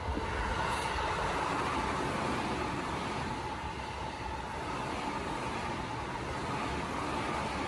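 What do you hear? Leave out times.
Tokyo Metro Tozai Line train running past on the adjacent track: wheels on rail with a steady whine.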